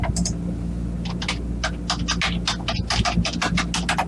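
Typing on a computer keyboard: a run of quick, irregular key clicks, sparse at first and coming thicker and faster in the second half.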